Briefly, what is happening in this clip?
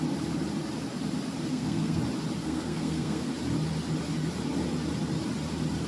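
High-speed BOPP tape slitting machine running at production speed: a steady mechanical hum and whirr from its rollers and rewind shafts as film is slit and wound onto rolls of tape.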